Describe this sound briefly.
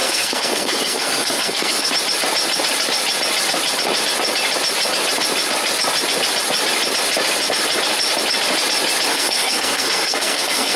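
LMS Black Five 4-6-0 steam locomotive 45428 running at speed, heard from an open window of the carriage behind it: a strong hiss over a fast, even beat.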